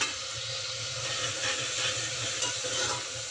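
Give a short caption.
Chopped tomatoes and ginger sizzling in ghee in an aluminium pressure cooker.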